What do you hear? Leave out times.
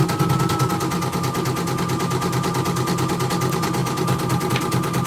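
CNY portable embroidery machine stitching a design: a rapid, even needle clatter with a motor whine that steps up and down in pitch several times.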